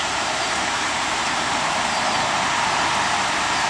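Steady running noise of an SA-138 diesel railbus standing at idle.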